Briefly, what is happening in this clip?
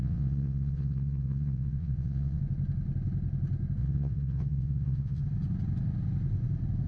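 Polaris RZR 1000 XP side-by-side's engine running steadily as the machine is driven, its pitch shifting up and down with the throttle.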